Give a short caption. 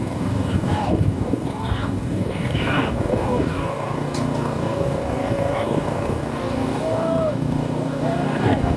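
Fishing boat's engine running steadily under crew shouting and calling to one another while fish are brailed aboard.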